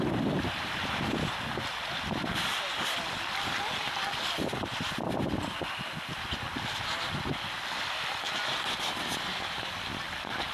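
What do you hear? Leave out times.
Steady rush of river current, with wind gusting on the microphone a few times.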